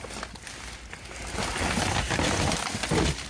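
Cardboard boxes and plastic packaging rustling, scraping and crackling as they are shifted by hand, louder from about one and a half seconds in. A short falling pitched sound comes near the end.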